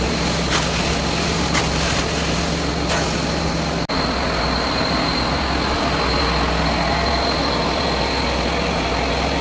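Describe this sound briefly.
Hot-water carpet extraction machine running: a steady roar of vacuum suction and hissing spray through the hand tool, with a constant high whistle.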